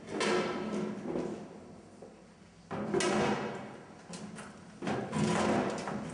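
Three loud bumps and scrapes about two and a half seconds apart, the last as a glass door is pushed open.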